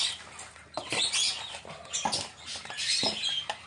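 Metal spoon stirring a bowl of small batter-coated crabs: wet, sticky scraping and squelching, with a few sharp clicks of the spoon against the stainless steel bowl.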